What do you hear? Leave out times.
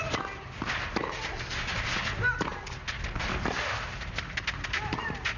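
Tennis ball struck by rackets and bouncing on court during a rally.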